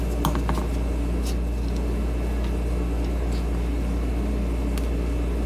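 Steady low hum of room noise with a few small metal clicks as a nut driver and a metal I.F. transformer shield can are handled; the sharpest click comes about half a second in.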